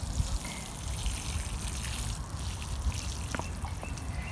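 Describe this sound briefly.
Water sprinkling from a plastic watering can's rose onto soil, a steady patter, with low rumbles underneath.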